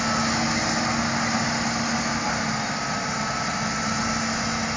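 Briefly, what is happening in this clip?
Hitachi hydraulic excavator's diesel engine running as it works, a steady drone with a higher whine that wavers slightly in pitch.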